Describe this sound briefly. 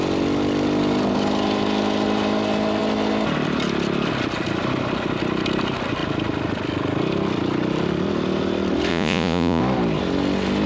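Dirt bike engine running under way, its pitch rising and falling again and again as the throttle is opened and closed through the gears, over a steady rush of wind noise.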